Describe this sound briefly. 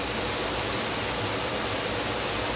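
Automatic car wash blower dryer running: a loud, steady rush of air with a faint motor hum.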